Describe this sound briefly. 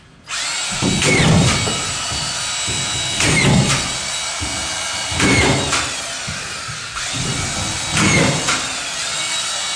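Power screw gun driving screws into drywall: a few clicks.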